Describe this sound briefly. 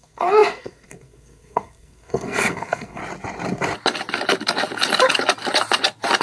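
A spoon stirring glue and slime activator into slime in a clear plastic tub: irregular scraping and clicking against the tub, with a few short pauses.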